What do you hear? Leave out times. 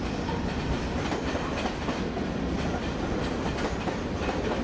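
Freight train cars (covered hoppers, boxcars and a centerbeam flatcar) rolling past close by, their steel wheels clacking steadily over the rail joints.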